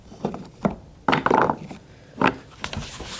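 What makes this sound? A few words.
deck boards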